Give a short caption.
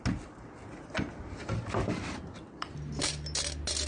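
Hand woodworking: repeated sharp knocks and taps of a chisel and other hand tools on wood.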